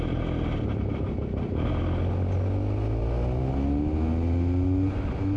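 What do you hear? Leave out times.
Racing go-kart engine heard from on board, its pitch climbing and falling again and again as the driver accelerates and lifts through the corners.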